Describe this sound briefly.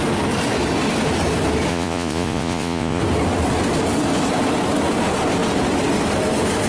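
Empty autorack freight cars of a CSX train rolling past close by: a steady, loud rumble and rattle of steel wheels on rail.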